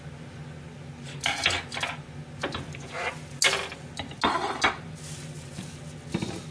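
A ceramic plate and a metal wire cooling rack being handled on a stainless-steel kitchen counter: about five short clatters and scrapes, starting about one and a half seconds in. A steady low hum runs underneath.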